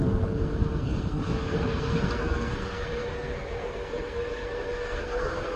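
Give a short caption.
Onewheel V1 hub motor whining under a low rumble of the tyre on pavement and wind on the microphone.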